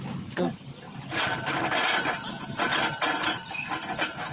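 Metal outdoor gym machines, a seated rower and then shoulder-rotation wheels, rattling and squeaking at their pivots as they are worked. There is a single click under half a second in, then a quick, uneven run of rattling, squeaky strokes from about a second in.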